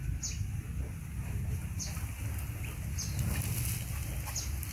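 A bird repeating a short, high, falling chirp four times, about every second and a half, over a low steady rumble.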